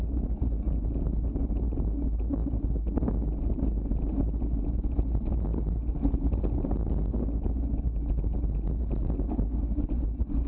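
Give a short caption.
Ride noise from an action camera on a mountain bike riding a dirt and gravel trail.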